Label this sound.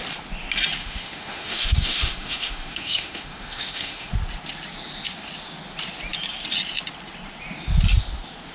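leaf litter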